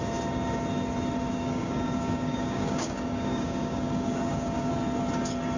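Helicopter in flight heard from inside its cabin: a loud, steady drone of engine and rotor with a constant low hum and several fixed tones above it. Two faint clicks come about three and five and a half seconds in.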